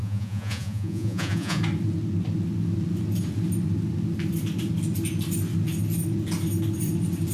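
A low steady hum under a run of small clicks and rattles, thickening in the second half, from a door being handled and opened.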